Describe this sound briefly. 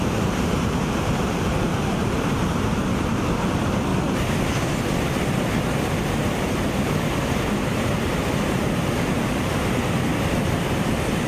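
Floodwater pouring over a dam spillway, a loud, steady rushing of churning white water.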